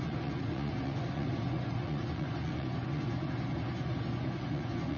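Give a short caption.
Whirlpool washing machine running mid-cycle on a load of towels and dish rags: a steady motor hum.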